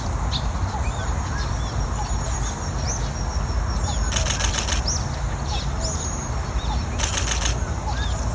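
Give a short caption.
Cuckoo calling among many small birds chirping.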